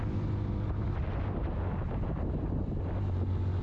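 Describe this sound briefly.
Motorcycle engine running steadily while riding, under heavy wind noise buffeting the microphone.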